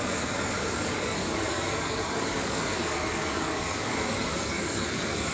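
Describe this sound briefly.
Hose-fed handheld gas torch running at full flame in a steady, loud rushing hiss as it sears tuna cheeks on a grill.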